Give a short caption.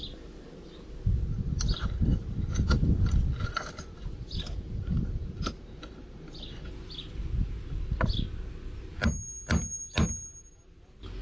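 Handling clicks as a heavy battery cable and lug are set into a spring-loaded hammer crimper.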